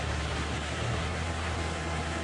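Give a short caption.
Diesel engines of a backhoe loader and a farm tractor running together in deep mud, a steady low drone whose pitch shifts a few times as the engines change speed.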